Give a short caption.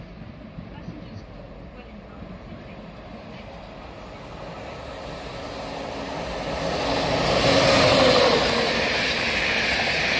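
LNER intercity passenger train running through the station at speed.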